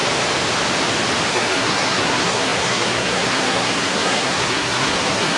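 Steady, even hiss with no other distinct sound.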